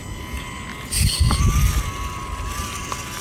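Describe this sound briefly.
Small electric motor of a WPL Ural RC truck whining as it crawls over rocks, its pitch wavering up and down with the throttle. A few low thumps.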